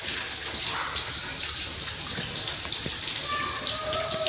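Rain pattering and dripping on wet concrete: a steady hiss of drops with many small irregular ticks.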